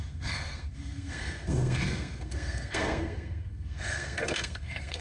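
A person breathing hard in heavy, uneven gasps, with a louder voiced gasp about one and a half seconds in and a couple of sharp knocks near the end.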